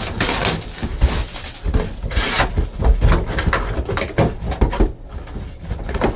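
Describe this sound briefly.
Hands opening a Panini Spectra football hobby box and setting its packs down on a table: a string of irregular taps, knocks and cardboard scrapes, with a few short stretches of rustling wrapper.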